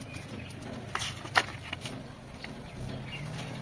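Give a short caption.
Paper being folded and creased by hand: faint rustling and a few sharp crease snaps.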